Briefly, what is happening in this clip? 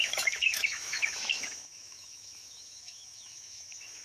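A steady high-pitched drone of insects such as crickets runs throughout.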